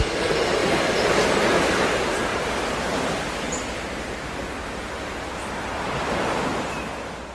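Ocean surf breaking and washing over a rocky shore: a steady rushing sound that swells and ebbs, then fades away near the end.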